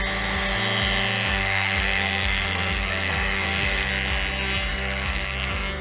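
Jointer running with a steady motor whine while a wooden board is fed across its spinning cutterhead; the cutting noise drops away near the end as the pass finishes.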